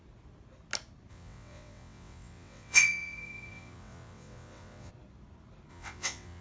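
A faint click, then a single bright bell-like ding that rings out and fades over about a second. Near the end come two small clicks close together, like the rocker switch of a plug-in electric mosquito-killer lamp being pressed.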